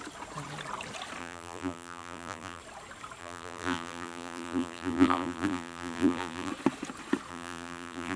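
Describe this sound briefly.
Shallow stream trickling steadily, with scattered knocks and scrapes from handling small animals in a plastic bucket.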